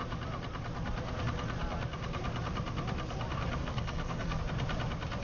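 Vintage tractor engine running steadily with a rapid, even knocking beat, belted to a threshing machine whose drum and shakers run under it as sheaves are fed in.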